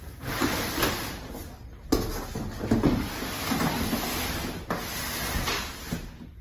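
Corrugated cardboard rubbing and scraping as the top section of a large bike shipping box is lifted up off its base, with a sharp knock about two seconds in.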